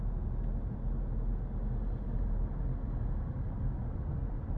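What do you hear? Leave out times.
Car engine and road noise heard from inside the cabin while driving: a steady low rumble.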